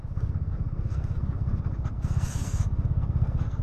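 Motorcycle engine running as the bike rides over a rough, stony gravel road, with a steady, even low pulsing from the engine. A short hiss comes in about two seconds in.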